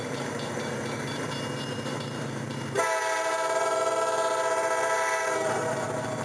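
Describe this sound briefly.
Approaching CSX diesel freight locomotive, its engine growing louder, with a grade-crossing bell ringing.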